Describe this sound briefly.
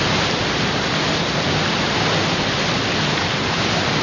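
Steady rushing and churning of turbulent water pouring out from under a hydroelectric power station into the river below.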